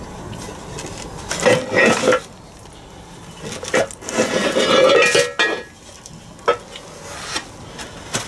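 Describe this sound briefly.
Metal clanking and clinking as a Land Rover R380 gearbox is taken apart: the main casing is lifted off the gear cluster and set down, with gears and shafts knocking together. Separate clanks come throughout.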